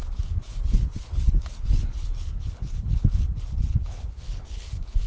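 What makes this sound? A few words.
paintbrush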